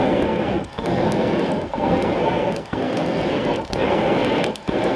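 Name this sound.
forge fire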